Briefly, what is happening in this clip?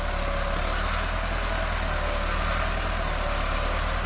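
Massey Ferguson 385 tractor's four-cylinder diesel engine running steadily as it hauls an overloaded sugarcane trolley.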